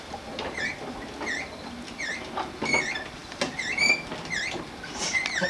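A string of short, high squeaks, roughly one or two a second, unevenly spaced.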